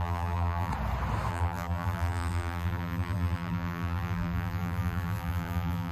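A steady low rumble with a faint hum in it.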